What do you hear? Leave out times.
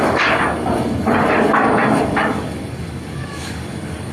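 Stones clunking and scraping against each other as they are handled and lifted from a pile.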